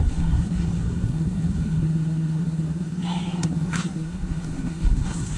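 Steady low hum of a bow-mounted electric trolling motor running at one pitch. About three seconds in come brief scratchy clicks, and near the end there is a single low thump on the boat deck.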